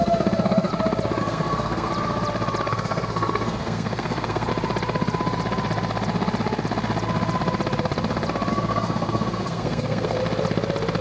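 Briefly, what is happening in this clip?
Mil Mi-17V5 twin-turbine military helicopter hovering under load, a steady rotor beat with whining tones above it that drift slightly in pitch.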